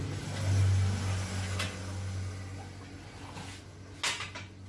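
A steady low machine hum, with a few knocks from a tire on its alloy rim being handled; the loudest is a sharp knock about four seconds in.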